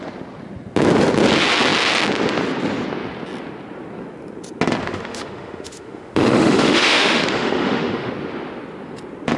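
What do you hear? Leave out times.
Aerial firework shells.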